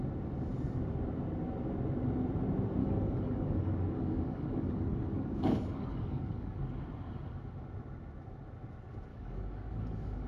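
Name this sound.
car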